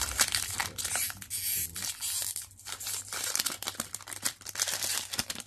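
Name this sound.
card pack wrapper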